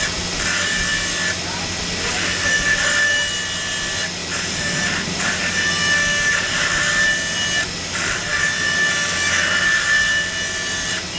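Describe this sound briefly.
NSK air-turbine dental handpiece with a straight fissure bur cutting a class V cavity into a model tooth: a steady high whine over air hiss.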